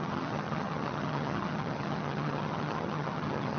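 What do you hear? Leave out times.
Electric fan running steadily.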